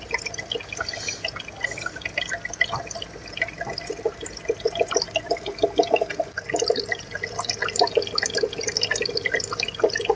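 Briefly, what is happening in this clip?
Aquarium water bubbling and trickling steadily: a dense patter of small drips and pops over a low steady hum.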